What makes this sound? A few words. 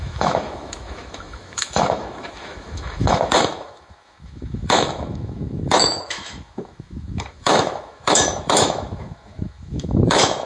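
pistol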